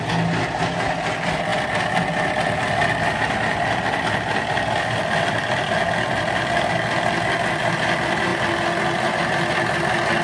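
Small homemade Stirling engine of a model boat running on a gas-canister burner: a steady, fast mechanical clatter over the hiss of the burner flame.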